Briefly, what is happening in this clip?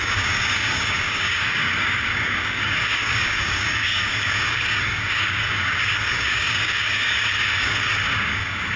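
Skis sliding over groomed snow on a steady downhill run: a continuous hiss that swells and eases slightly, with wind rushing over the camera's microphone.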